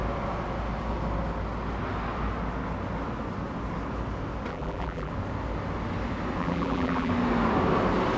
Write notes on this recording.
In front of the convenience store, Traffic Sound, Very hot weather, Zoom H2n MS+XY